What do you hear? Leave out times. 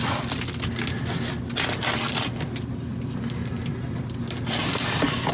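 Cardboard box being opened by hand: packing tape torn and cardboard flaps scraped and folded back, in scattered faint clicks and rustles.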